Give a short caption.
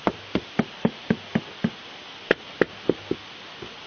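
Hammer tapping the wooden side boards of a form filled with wet concrete.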